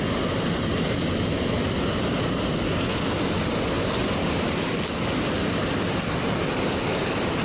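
Steady wind rumbling on the microphone over the wash of small waves breaking on the shore.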